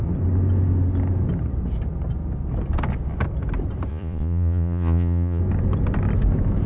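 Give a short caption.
1991 Chevrolet Caprice Classic's 305 V8 running at low road speed, heard from inside the cabin over road noise. Its note rises and falls a few times as the car speeds up, slows and turns.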